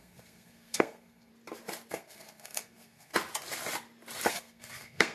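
A plastic spice bottle and its cap being handled: a run of short scratchy clicks and rattles, irregular and several close together at times.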